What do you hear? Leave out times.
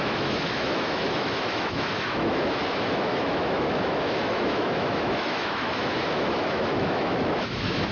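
Loud, steady rush of wind buffeting the microphone during a skydive freefall.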